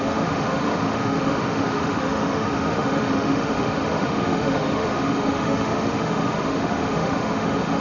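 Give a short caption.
A 2012 Rheem 4-ton heat pump's outdoor unit running in cooling mode: the condenser fan blows steadily over a constant compressor hum with a faint high whine.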